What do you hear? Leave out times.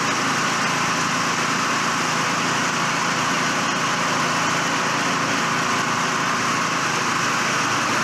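Small-engine-driven rice thresher running steadily while rice stalks are fed into its threshing drum.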